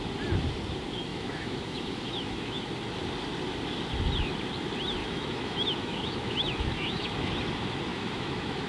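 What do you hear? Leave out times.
Outdoor ambience: a steady low rush of wind with a few low thumps of wind on the microphone, and small birds giving many brief high chirps throughout.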